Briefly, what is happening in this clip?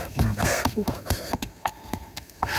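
Wooden pestle pounding in a clay mortar, crushing fresh chili, garlic and salt.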